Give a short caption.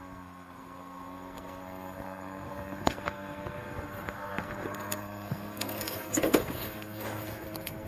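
Small 49cc two-stroke pocket ATV engine running at a steady pitch, growing louder as it approaches.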